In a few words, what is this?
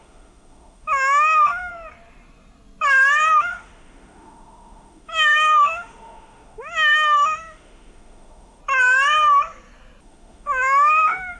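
cat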